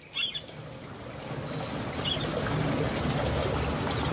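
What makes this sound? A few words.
birds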